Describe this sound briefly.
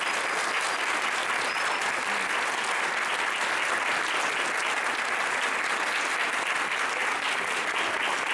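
Sustained audience applause: many people clapping, steady and even throughout.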